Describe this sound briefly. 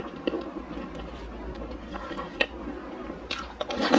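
Close-miked mouth sounds of a person eating spoonfuls of chocolate mousse cake.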